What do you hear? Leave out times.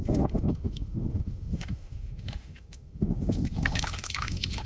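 Hands sloshing and splashing in a shallow tide pool, with water dripping and trickling in a run of small sharp splashes.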